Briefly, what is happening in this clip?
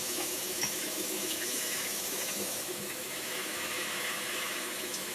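Bathroom sink tap running steadily, with water splashing as soapy hands wash and rinse over the basin.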